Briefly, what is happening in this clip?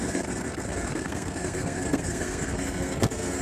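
Aprilia RS125's two-stroke single-cylinder engine running at road speed, mixed with wind buffeting on the microphone.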